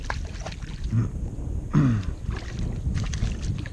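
Small largemouth bass splashing at the water's surface as it is reeled in beside a kayak: a few short splashes over a steady low wind rumble on the microphone.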